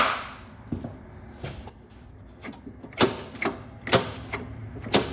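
A choke cable being pulled out and pushed back in several times, with sharp metallic clicks from the cable knob and the carburetor's choke lever, on a freshly installed choke linkage being tested. The clicks come in pairs about once a second after the first few, and the loudest is near the start.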